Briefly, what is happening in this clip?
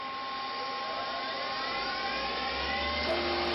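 Milltronics VM-15 CNC vertical mill starting a cut.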